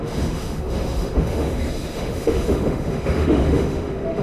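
Metro train running, heard from inside the carriage: a steady rumble of the wheels on the track, with high squealing tones from the wheels at times.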